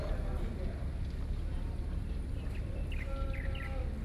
金山區漁會, New Taipei City - Bird sounds with workers
Bird sounds with workers, Fishermen resting place
Sony PCM D50+ Soundman OKM II